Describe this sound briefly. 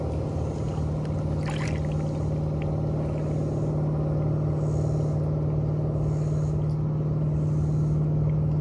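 Small waves lapping and splashing against shoreline boulders on a lake, under a steady low engine hum from a motorboat on the water, with a few sharper splashes.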